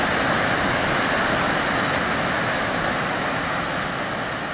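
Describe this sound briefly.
Waterfall rushing steadily as a wide cascade pours over rock ledges into a pool.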